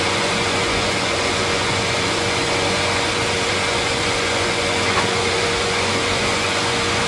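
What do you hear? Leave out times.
Numatic Henry International vacuum cleaner running steadily with a constant hum.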